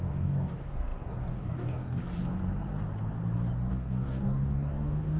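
Steady low rumble of town traffic heard over the rooftops, with a few faint short sounds on top.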